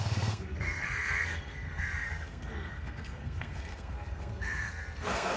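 A crow cawing several times, harsh calls of about half a second each, over steady outdoor background noise.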